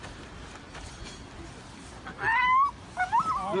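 Puppy crying in distress while stuck in a hole in a concrete wall: one loud, high cry about two and a half seconds in, then several shorter cries near the end.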